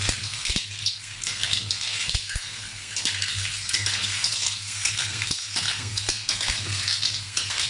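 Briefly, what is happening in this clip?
A metal ladle scraping and clanking against an aluminium wok as clams are stir-fried and tossed, with their shells clattering and the pan sizzling.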